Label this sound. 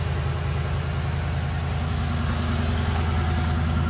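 truck engine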